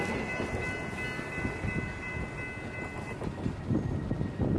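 Train running by with a steady low rumble and several high, steady ringing tones that cut off about three and a half seconds in. It grows louder and more uneven near the end.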